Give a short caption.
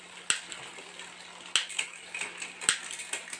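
Bicycle drivetrain with an Ltwoo AX 13-speed rear derailleur: the chain runs over a spinning cassette as the derailleur shifts it from cog to cog.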